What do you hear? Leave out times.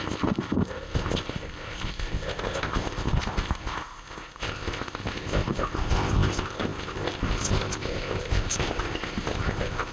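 Mountain bike riding down a rocky trail: a steady rush of wind on the microphone with frequent sharp knocks and rattles as the tyres and frame hit rocks.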